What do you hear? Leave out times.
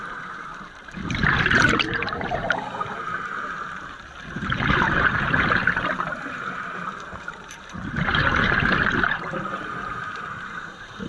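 Scuba diver breathing through a regulator underwater.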